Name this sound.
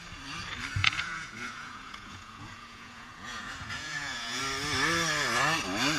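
ATV engine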